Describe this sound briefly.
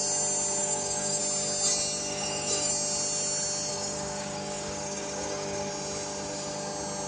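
The twin spindles of a double-head CNC wood router run with a steady high machine whine.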